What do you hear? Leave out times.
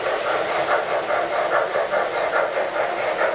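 Model O-gauge trains rolling steadily around a layout, their wheels rumbling on the track.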